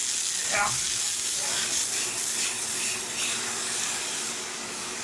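Water spraying from a garden hose and splashing onto the body and wet pavement: a steady hiss that eases slightly near the end.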